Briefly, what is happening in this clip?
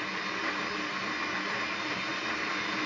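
Electric countertop blender running steadily at high speed, blending a milkshake.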